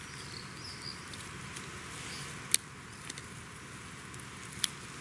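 Two Jack Russell terriers chewing and tugging at fallen twigs in grass: soft rustling and gnawing with a few sharp clicks, the loudest about two and a half seconds in.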